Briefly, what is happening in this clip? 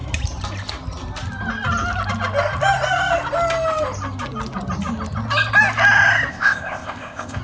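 Farmyard poultry calling: several pitched, gliding calls.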